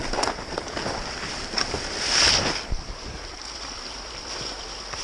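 Ski gear knocking and scraping as a skier pushes through snowy branches, with a short rushing swell about two seconds in. After that, the steady rush of an open creek running under the snow.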